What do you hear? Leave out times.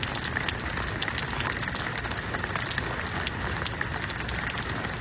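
Steady rain from a rainstorm: a dense patter of drops with a few sharper, louder drop hits scattered through it.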